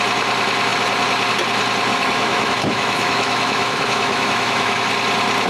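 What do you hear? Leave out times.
Parked ambulance's engine idling steadily, with a few sharp clicks and knocks scattered through it.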